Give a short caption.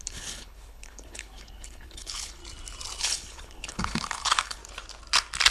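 Crunching and chewing of crisp, flaky khasta kachori: bites into the fried pastry and its shell being broken by hand, heard as irregular crackles and crunches.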